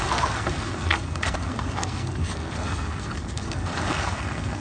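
Gentle shallow waves washing steadily on a sandy shore, with a low rumble under it and a faint tap or two about a second in.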